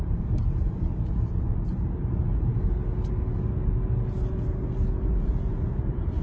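Steady low road and engine rumble heard inside a moving car's cabin, with a few faint clicks.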